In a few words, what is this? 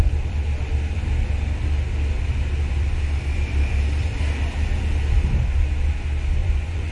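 rumble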